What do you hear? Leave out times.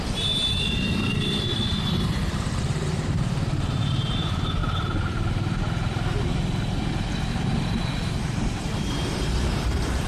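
City road traffic heard from a moving vehicle: a continuous rumble of engines and tyres.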